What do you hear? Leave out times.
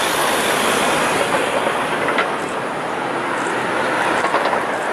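City street traffic: a steady rumble of cars, taxis and a red double-decker bus driving past.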